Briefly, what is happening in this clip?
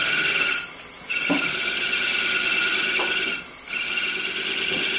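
A turning gouge cutting the bottom of a wooden platter spinning on a wood lathe, a loud scraping with a ringing high tone, in three passes with short breaks.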